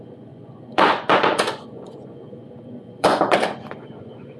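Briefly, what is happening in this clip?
Broken plastic propeller pieces from a crashed DJI Phantom 4 Pro are tossed one after another onto a workbench cutting mat.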